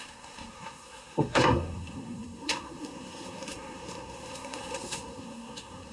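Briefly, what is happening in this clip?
Heavy steel door in an old EMD F7A locomotive being pushed open by hand.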